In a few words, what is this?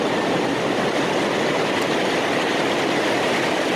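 surf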